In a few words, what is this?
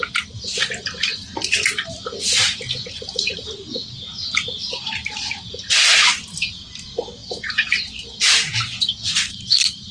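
water splashing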